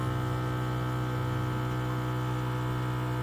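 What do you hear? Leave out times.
FoodSaver vacuum sealer's pump running with a steady hum, drawing the air out of a clamped bag before the heat seal.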